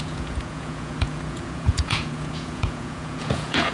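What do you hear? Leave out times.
A few sharp clicks and knocks.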